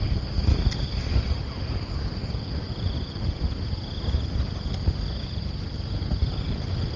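Insects chirping with steady high-pitched trills, some pulsing on and off, over a constant low rumble.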